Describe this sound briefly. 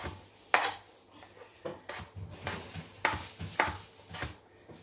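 Short sharp taps and clinks of kitchen work as raw vegetables are cut and handled for frying.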